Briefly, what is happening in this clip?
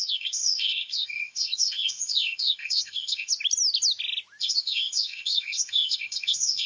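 Young domestic canary singing: a long, unbroken run of fast trills and quick rising and falling whistled notes.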